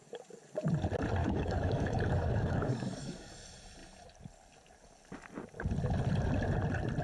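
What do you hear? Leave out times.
Muffled sea water surging and sloshing, heard from underwater through a camera housing.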